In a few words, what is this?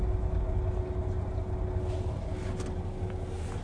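diesel railcar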